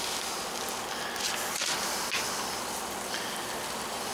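Hands handling the paper transfer tape over a wet vinyl decal: a few short rustles of the paper just before two seconds in and one more a moment later, over faint room hiss.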